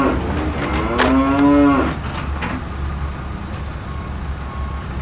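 A cow mooing: the tail of one moo at the very start, then a second moo about a second in that lasts under a second, over a steady low hum.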